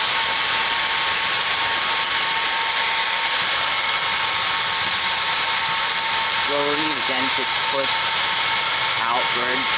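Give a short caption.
Two handheld electric hair dryers running steadily, a loud whir with a constant motor whine. They are blowing warm air on a dented plastic bumper cover to soften it before the dent is pushed out.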